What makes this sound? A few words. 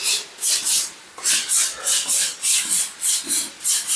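paintbrush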